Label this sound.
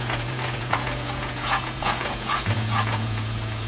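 stirring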